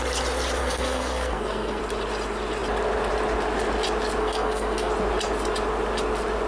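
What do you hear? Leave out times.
Steady electric buzz of a cooktop heating an enamel saucepan, with a spatula stirring raspberry jam and faint clicks and pops as the jam cooks.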